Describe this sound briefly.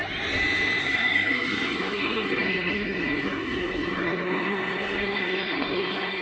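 80mm electric ducted fan of a Freewing Avanti S jet whining steadily at low taxiing throttle, a high steady whine over a rushing hiss.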